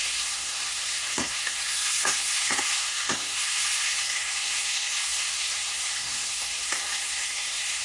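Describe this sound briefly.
Small fish pieces frying in hot mustard oil in a kadai.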